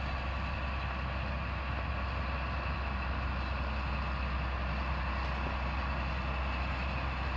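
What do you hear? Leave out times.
John Deere 4055 tractor's six-cylinder turbo diesel running steadily with a round baler in tow, getting gradually louder as it comes closer.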